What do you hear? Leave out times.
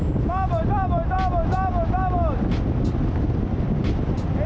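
Steady rush of wind on the microphone and road noise from a car following a cyclist. Over it, a man's voice shouts encouragement in four bouts of quick repeated calls.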